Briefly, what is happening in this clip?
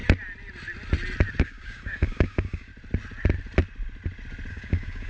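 Enduro dirt bike engine running on a rough snowy trail, with many sharp knocks and rattles from the bike jolting over rocks.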